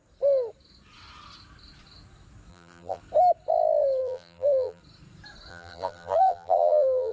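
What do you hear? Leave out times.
Spotted dove cooing.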